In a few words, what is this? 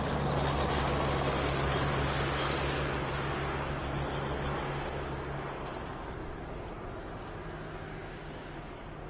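engine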